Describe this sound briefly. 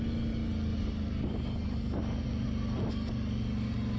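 ATV engine running under throttle while riding a dirt trail.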